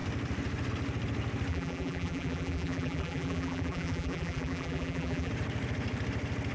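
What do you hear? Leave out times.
Engines of motorized wooden country boats running steadily at cruising speed, a continuous drone, with the hiss of water rushing past the hulls.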